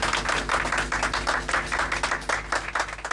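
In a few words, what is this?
applause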